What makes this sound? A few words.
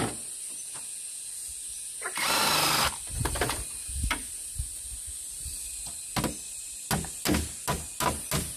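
hammer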